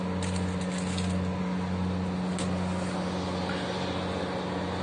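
A steady low electrical hum from a running appliance, its lower drone swelling and fading in slow pulses, with one sharp click about two and a half seconds in.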